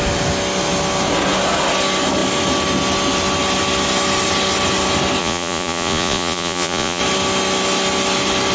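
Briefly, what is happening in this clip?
Pressure washer running steadily, its pump motor humming under the hiss of the high-pressure water jet spraying against a side-by-side's body panels.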